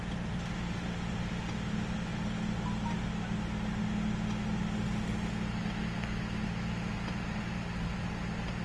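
Vehicle engine and road noise heard from inside the cab while driving, a steady low drone that does not change.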